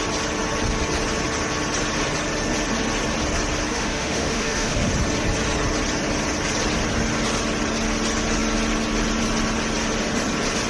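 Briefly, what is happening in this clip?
Steady machine drone with several constant hums from a running hydraulic waste-paper baler line, its belt conveyor carrying cardboard up to the press.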